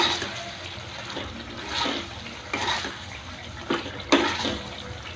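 Steel ladle stirring thick egg curry gravy in a steel kadhai: wet, bubbling sizzle of the simmering masala with a few sharp clinks and scrapes of the ladle against the pan.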